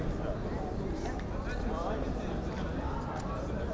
Linz, Österreich - altstadt
Altstadt nachts, Linz